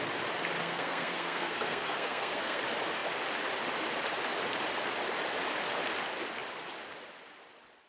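A brook's water running over rocks, a steady rush that fades out over the last two seconds.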